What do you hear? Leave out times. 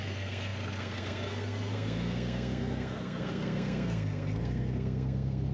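Jeep Grand Cherokee WJ's engine pulling at low speed along a rough trail, its pitch dipping and rising as the throttle changes.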